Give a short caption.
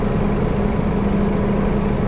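Scania K230UB bus's 9-litre five-cylinder diesel idling, heard from inside the passenger cabin as a steady low hum.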